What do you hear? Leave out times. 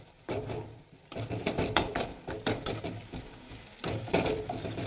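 A spatula scraping and knocking against an aluminium kadai as a tomato masala with prawns is stirred and turned. The knocks come in irregular bunches, with short lulls between them.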